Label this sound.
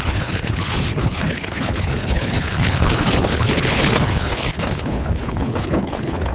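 wind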